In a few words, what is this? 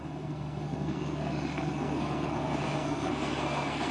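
train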